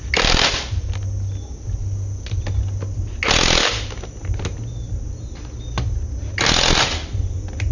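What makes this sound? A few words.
impact driver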